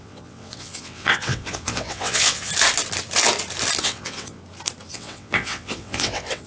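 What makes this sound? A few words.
card pack wrapper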